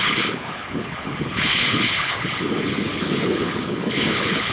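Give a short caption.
Oxy-fuel cutting torch cutting through rusted steel plate: a steady, loud hiss of the gas jet, its highest part dipping briefly several times.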